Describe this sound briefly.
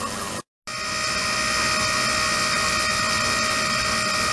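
Ultrasonic system running in water in a resin container: a steady hiss with several high, steady whining tones, the audible noise of ultrasonic cavitation.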